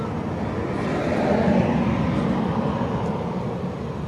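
A motor vehicle passing by: a rumble that swells to its loudest about one and a half seconds in and then fades away.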